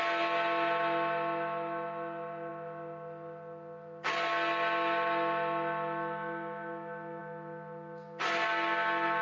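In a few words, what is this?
bell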